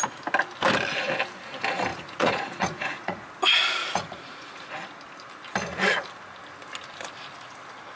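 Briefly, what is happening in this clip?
Irregular metallic clunks, knocks and scrapes as the inner joint of a new CV axle is worked by hand into the transmission's axle opening.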